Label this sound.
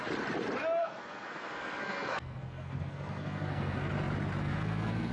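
siren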